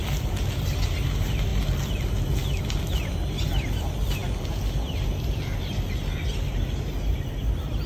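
Outdoor ambience: birds calling with short, falling chirps, thickest in the first half, over a steady low rumble.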